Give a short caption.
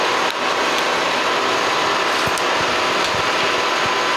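Kearney & Trecker Model 3H horizontal milling machine running steadily, its gear cutter feeding through a gear segment to cut the teeth, with a steady hum and a fast, even ticking.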